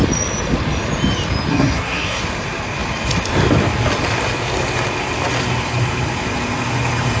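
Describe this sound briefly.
Mack Granite rear-loading garbage truck's engine running steadily, with a few sharp knocks and clanks.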